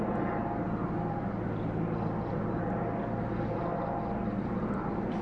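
Airplane flying over: a steady engine drone with no clear start or stop.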